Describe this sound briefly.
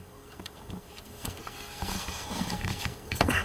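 Handling noise: scattered clicks, taps and scrapes as a perforated metal hanger strap is threaded through a foam tube and fitted up to support a drain pipe.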